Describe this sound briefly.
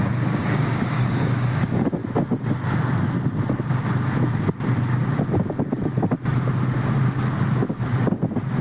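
Motorcycle running steadily while riding along a road, with wind rushing over the microphone.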